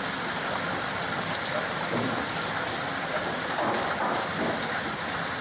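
Steady rain falling on trees and leafy vegetation, an even hiss, with a couple of brief louder sounds about three and a half seconds in.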